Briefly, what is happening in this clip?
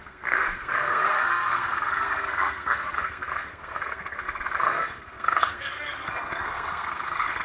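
A pack of small Kymco 50cc scooter engines running and revving together at a race start, a dense high buzz with many pitches rising and falling at once.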